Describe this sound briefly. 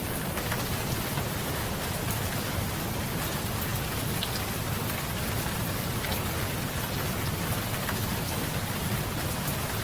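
Steady rain falling: an even hiss of rain with a few faint drop ticks here and there.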